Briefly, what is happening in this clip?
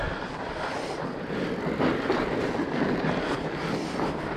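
Fat bike being ridden along a forest trail: steady rolling tyre noise and rattling of the bike.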